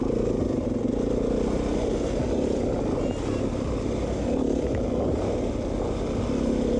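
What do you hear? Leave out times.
Dirt bike engine running at fairly steady, low revs while riding down a steep, rocky trail, its pitch shifting slightly up and down.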